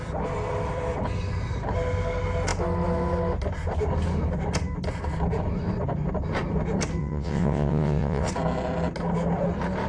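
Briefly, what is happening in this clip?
Silhouette Portrait cutting plotter cutting a phone-skin sheet. Its motors whir in short whines that step up and down in pitch as the blade carriage shuttles and the rollers move the sheet, with frequent clicks.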